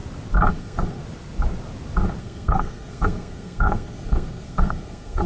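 Footsteps walking on a packed dirt trail, an even pace of about two steps a second.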